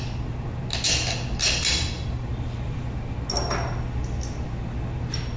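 Several scattered light metallic clicks and taps of steel bolts being set by hand into a gearbox hanger on a cast gearbox housing, over a faint steady low hum.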